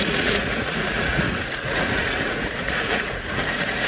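Sled dragged over snow-covered ice, a continuous scraping hiss from its underside, mixed with wind on the microphone.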